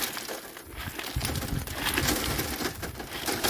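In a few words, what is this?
rocks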